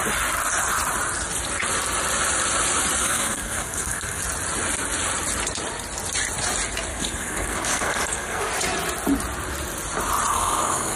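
Water from a garden hose spray nozzle spattering onto a car's paint, spoiler and rear glass during a rinse: a steady hiss of spray with scattered sharp ticks.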